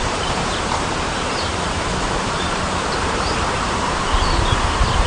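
Outdoor ambience: a steady hiss with a few faint, short high chirps, and a low rumble that rises in the last second or so.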